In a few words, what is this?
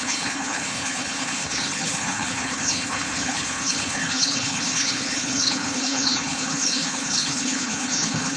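chick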